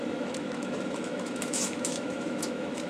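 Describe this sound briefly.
Plastic packaging of a reusable face mask crinkling and rustling as it is handled.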